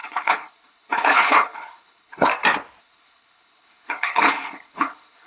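Hard plastic clicking and clattering as mixer attachments are fitted into the plastic accessory holder of a Bosch MUM4880 kitchen machine, in four short bursts of knocks.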